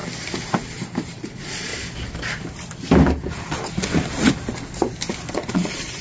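Small cardboard product boxes being lifted out of a large cardboard shipping box and set down, with scattered light knocks and scrapes of cardboard and one louder thump about three seconds in.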